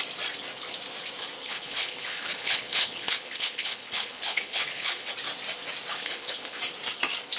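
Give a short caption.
Tap water running steadily onto a horse mackerel on a wooden cutting board.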